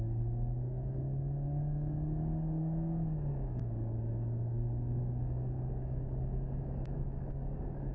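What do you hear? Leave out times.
Car engine pulling away and accelerating, its pitch rising steadily.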